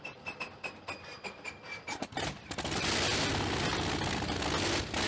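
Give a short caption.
Rapid clicking of cockpit switches over a high, fast-repeating beep.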